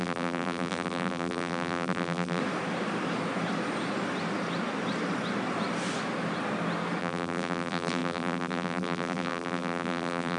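Steady background noise with a faint even hum, and faint high chirps repeating about twice a second. Two brief sharp noises sound about two seconds apart, past the middle.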